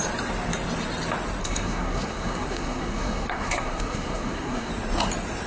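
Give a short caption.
Chopsticks clicking and clinking against a ceramic bowl as instant fried noodles are picked up and eaten: a dozen or so short, sharp clicks at uneven intervals over steady low background noise.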